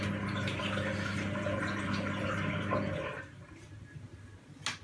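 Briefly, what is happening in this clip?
Beko WMB81221LS washing machine in test mode, running water through the machine with a steady electrical hum and the sound of water, while the drum stays still because its motor has failed.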